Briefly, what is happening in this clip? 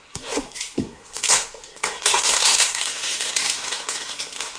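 Cardboard hanger boxes of trading cards being opened by hand and their cellophane-wrapped packs pulled out: the plastic wrap crinkles in three longer bursts, with sharp clicks and snaps of cardboard and wrapping in between.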